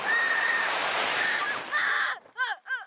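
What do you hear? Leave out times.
Two girls screaming as a slingshot ride flings them into the air: long, high, held screams over a loud rush of wind on the microphone.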